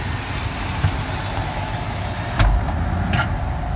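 A car driving slowly on an unpaved gravel track, heard from inside the cabin: a steady low road rumble with a few short knocks from bumps, the loudest about two and a half seconds in.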